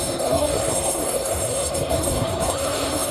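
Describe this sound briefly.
KDC-10 tanker's three General Electric CF6-50 turbofan engines spooling up to takeoff power: a steady jet rumble.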